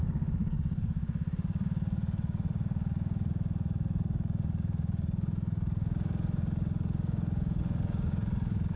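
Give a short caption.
Steady, unchanging low drone of an engine running at idle.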